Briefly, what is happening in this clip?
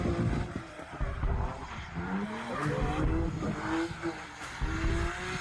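BMW 3 Series Compact drift car's engine held at high revs while the car slides sideways, with tyre squeal and skidding underneath.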